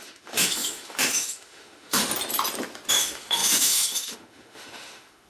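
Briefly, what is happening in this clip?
Green glass bottles being smashed onto a heap of broken glass: about a dozen separate sharp crashes of breaking glass, several with a brief high ring after the strike.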